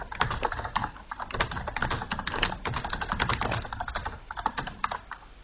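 Typing on a computer keyboard: a quick, uneven run of key clicks as a line of text is typed, thinning out near the end.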